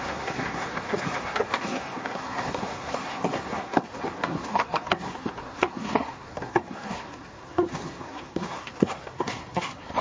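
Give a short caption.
Wooden paddles stirring and tossing puffed rice in a large aluminium pot, with irregular knocks and scrapes of the paddles against the pot. A steady mechanical hum runs underneath.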